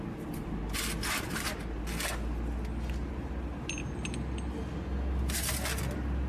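Small metal parts of a CAT 3126B fuel injector clinking and scraping against a stainless steel tray as they are handled, with a short bright metallic ring about three and a half seconds in and a sharp click at the end. A steady low hum runs underneath.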